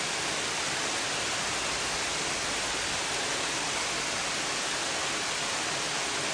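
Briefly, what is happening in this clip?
Steady rush of a small waterfall and stream, an even hiss of falling water.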